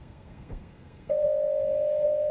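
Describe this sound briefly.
Telephone ringback tone of an outgoing call.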